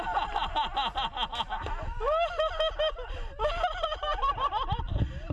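People talking and laughing among themselves, speech mixed with snickers and chuckles.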